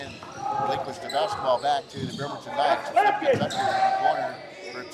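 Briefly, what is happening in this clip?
Basketball bouncing on a hardwood gym floor during live play, with sneakers squeaking in short chirps and voices, all echoing in the gym.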